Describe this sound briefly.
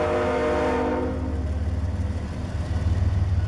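Diesel freight locomotives passing with their engines running in a steady low rumble.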